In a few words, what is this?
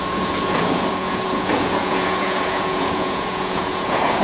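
train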